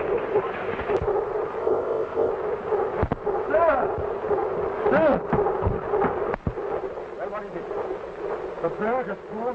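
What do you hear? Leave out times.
Ship's engine-room machinery running loud and steady.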